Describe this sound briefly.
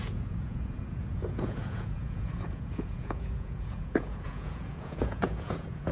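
Tissue-paper wrapping rustling and a laptop being lifted out of its cardboard box, with scattered clicks and taps of handling.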